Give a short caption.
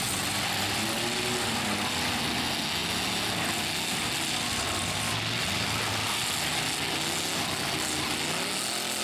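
Several demolition derby pickup trucks' engines revving together over a constant din, their pitches rising and falling as they push and ram.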